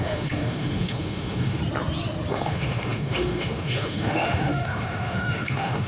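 Steady high-pitched chorus of insects, with a few sharp clicks and smacks of someone eating by hand, the loudest about half a second in.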